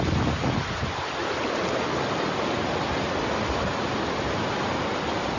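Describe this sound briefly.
Fast, swollen Kern River rapids rushing steadily.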